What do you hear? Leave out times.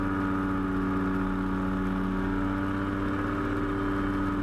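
Powered parachute's engine and pusher propeller running steadily in cruising flight, a loud even drone.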